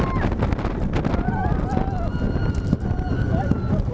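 The Big One's steel coaster train rumbling along its track, with wind buffeting the microphone. Riders' long wavering screams and whoops carry over the rumble, one held at the start and more from about one and a half seconds in.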